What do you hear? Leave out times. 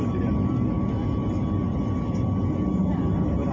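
Airliner jet engines heard from inside the cabin during take-off and initial climb: a loud, steady rumble with a steady high whine, easing slightly as the climb goes on.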